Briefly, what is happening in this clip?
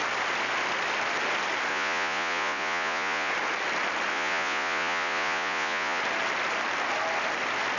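Theatre audience applauding steadily at the curtain call of a ballet.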